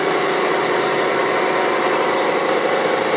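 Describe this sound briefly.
Horizontal boring mill running, its spindle turning a boring head that machines down the worn front end of a Volvo gearbox input shaft. A steady machine hum with several steady whining tones.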